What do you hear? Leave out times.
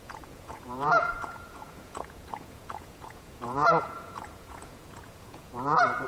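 Canada geese honking.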